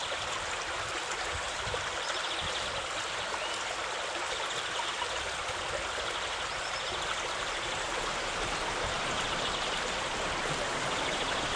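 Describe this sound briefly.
Shallow stream running steadily over a stony bed.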